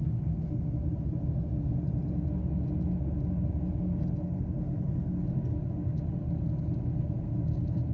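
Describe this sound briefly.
Steady low rumble of a car driving along a road, heard from inside the cabin.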